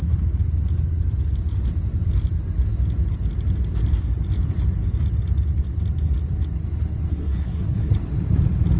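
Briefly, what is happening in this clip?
Cabin noise of a Boeing 777-300ER on its take-off roll: the GE90-115B engines at take-off thrust and the landing gear rolling on the runway make a loud, steady, deep rumble.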